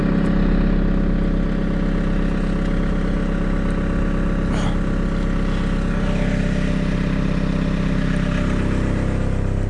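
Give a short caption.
Cat E70B excavator's diesel engine running while the hydraulics are worked, its note stepping up and down several times as the boom and bucket move under load.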